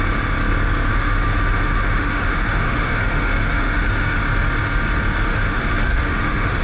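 Yamaha Grizzly 700 ATV's single-cylinder four-stroke engine running steadily at cruising speed.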